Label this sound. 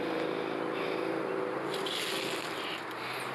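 vehicle engine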